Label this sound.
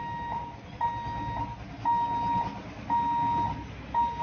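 level crossing alarm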